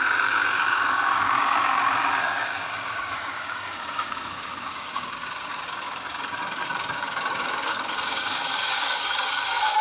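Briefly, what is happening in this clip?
Sound decoder in a Bachmann OO gauge Class 101 DMU model, playing a recorded diesel multiple unit engine through a small onboard speaker.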